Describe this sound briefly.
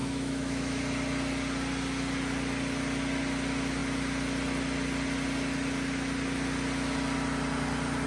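Miller Trailblazer engine-driven welder running steadily, set to DC output to boost a dead excavator.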